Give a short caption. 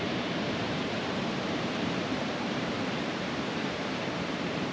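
Ocean surf breaking on a sandy beach: a continuous rush of waves that swells and eases slowly.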